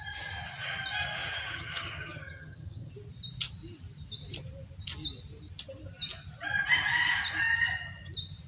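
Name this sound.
rooster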